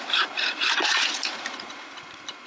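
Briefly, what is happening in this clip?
Tree limbs being cut by hand.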